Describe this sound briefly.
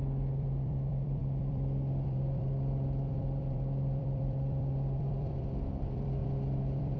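Single-engine light plane's piston engine and propeller heard from inside the cabin.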